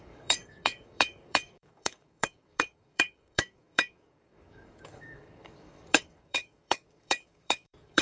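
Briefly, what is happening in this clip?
Hand hammer striking red-hot plow steel on an anvil while forging a knife blade.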